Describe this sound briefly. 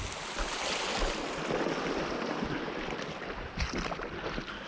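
Small waves washing over a pebble beach, with wind on the microphone.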